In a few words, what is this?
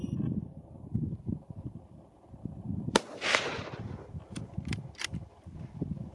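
rifle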